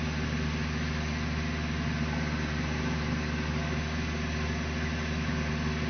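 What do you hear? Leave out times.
Steady low mechanical hum as the Volkswagen Gol G2's power window winds the door glass up very slowly in its new channel rubbers. The owner takes the slowness for the motor lacking power, calling for a relay and harness.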